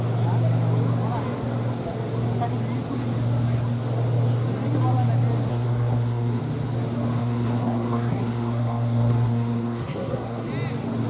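A steady low engine-like hum running throughout and easing off near the end, with faint voices in the background.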